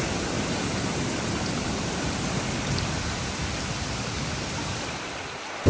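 Heavy rain with a continuous deep rumble of thunder. The sound thins briefly about five and a half seconds in, then a louder burst of thunder starts suddenly and rolls on.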